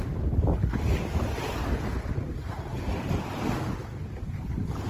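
Small waves breaking and washing up a sandy shore, the wash swelling and falling back every second or two, with wind buffeting the microphone.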